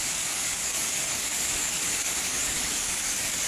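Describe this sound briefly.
Waterfall heard as a steady, unbroken rush of falling water, even in level throughout and brightest in the high range.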